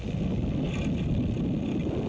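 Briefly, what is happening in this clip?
A fishing boat's engine running steadily under wind and sea noise.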